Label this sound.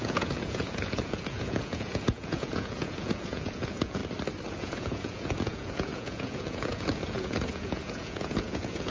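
hail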